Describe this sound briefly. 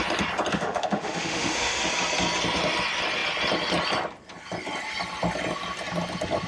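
Anchor windlass hauling in the anchor chain, the links rattling and clanking over the gypsy in a rapid run of clicks.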